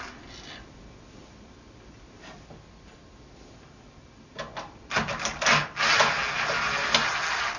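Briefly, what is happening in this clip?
Handling noise from taking apart the TV.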